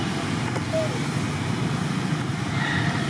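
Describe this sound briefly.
Steady low rumble of vehicle engine noise.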